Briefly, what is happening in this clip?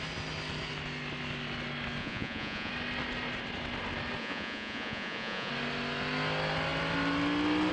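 Yamaha R1 crossplane-crank inline-four with carbon Yoshimura cans and the cat removed, accelerating hard.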